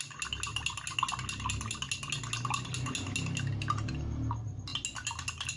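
Metal spoon stirring liquid in a drinking glass, clinking quickly and repeatedly against the glass, with a short pause about three and a half seconds in. A low hum runs underneath for most of it.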